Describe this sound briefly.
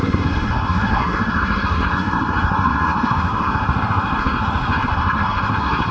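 Emergency vehicle sirens sounding over a steady low rumble of engines and traffic. They switch between slow rising wails and a rapid yelp.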